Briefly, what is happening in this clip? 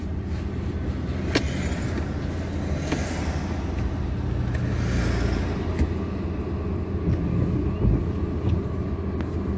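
Steady low rumble inside a car's cabin, from the engine and the road, as the car creeps up in traffic and idles at a light.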